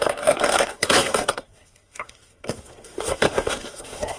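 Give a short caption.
Clear plastic blister tray crinkling and crackling as an action figure is worked free of it.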